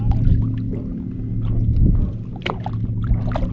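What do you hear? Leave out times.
A boat motor running with a steady low hum, with small knocks, clicks and splashes of water scattered over it.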